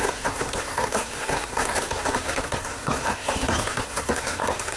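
A close, irregular flurry of light clicks and scratches, with a few sharper knocks about three seconds in.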